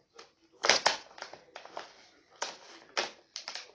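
Stiff plastic packaging crackling and crinkling in irregular snaps as it is pulled open by hand, the loudest crackles a little over half a second in.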